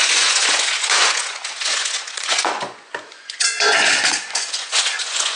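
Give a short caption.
Thin plastic bag of powdered baking mix crinkling and rustling as it is squeezed and emptied into a stainless steel bowl.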